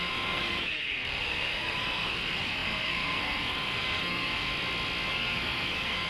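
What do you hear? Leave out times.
Hitachi 33cc two-stroke brush cutter engine revved up from idle and held at high speed.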